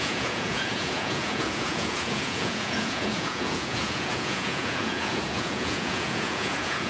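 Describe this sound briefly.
Freight train of covered hopper cars rolling past close by: a steady clatter of steel wheels on the rails, with scattered clicks as the wheels cross rail joints.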